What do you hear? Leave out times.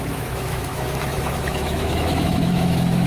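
Small dinghy's outboard motor running underway, its pitch rising and falling as the throttle changes.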